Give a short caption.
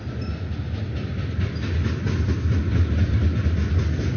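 Diesel freight locomotive passing close by with its engine rumbling.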